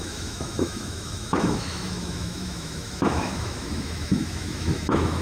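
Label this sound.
knocks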